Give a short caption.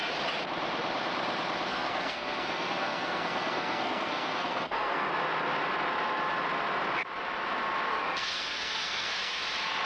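Machinery of an automated newspaper plant running: a loud, steady mechanical noise from conveyors and bundling machines, with faint steady tones. It changes abruptly in character several times.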